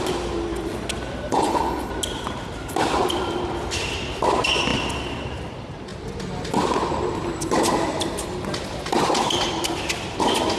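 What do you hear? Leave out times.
Tennis rally on a hard court.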